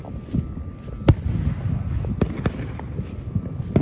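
Fireworks bursting overhead: an irregular run of sharp bangs with smaller pops between them. The loudest bangs come about a second in and near the end.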